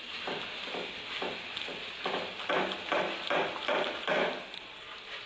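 A hand kneading and mixing a soft, oily chocolate cookie batter in a glazed clay bowl: wet squelching strokes that grow into a quick run of about six louder slaps between one and a half and four seconds in.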